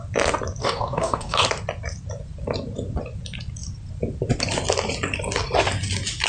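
Close-miked mouth sounds of biting into and chewing a slice of pizza: wet, irregular smacks and clicks, the sharpest snap about one and a half seconds in.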